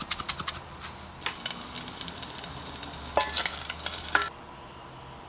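A quick run of crisp ticks as sesame seeds are sprinkled over kimchi fried rice, then a crackle and scrape as a fried egg is set on top, all stopping about four and a half seconds in.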